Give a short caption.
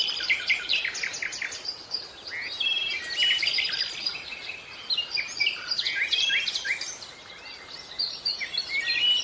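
Songbirds singing.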